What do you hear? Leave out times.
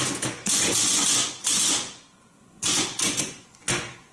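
Manual typewriter being typed on: quick runs of key strikes with the typebars hitting the paper, broken by short pauses.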